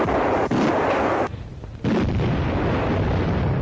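Heavy artillery firing: loud blasts and their rumble, with a sharp report just under a second in, a short drop in level about one and a half seconds in, then a sudden fresh blast about two seconds in.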